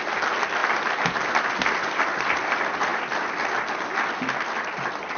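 Audience applauding, a dense patter of many hands clapping that begins right after a speech ends and thins slightly near the end.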